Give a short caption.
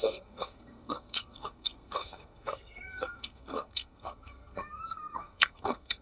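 Close-miked, wet chewing and lip-smacking of rice and meat curry eaten by hand, a dense run of sharp mouth clicks. A few brief high squeaky sounds come in among them.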